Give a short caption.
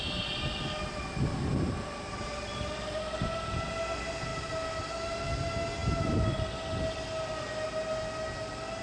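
Diesel railcar idling at a station platform: a steady whine of several tones over a low engine rumble that swells now and then.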